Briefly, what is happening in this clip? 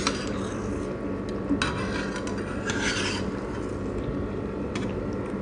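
Metal utensil scraping and clinking against a stainless steel pan as chicken and vegetables in thick sauce are stirred, in short irregular strokes over a steady low hum.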